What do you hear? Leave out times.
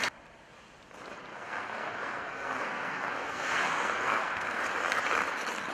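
Hockey skate blades carving and scraping across rink ice, in repeated surges of scraping.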